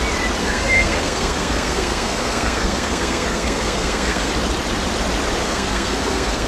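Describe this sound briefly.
Steady outdoor nature ambience, an even rushing hiss, with scattered bird chirps and short trills.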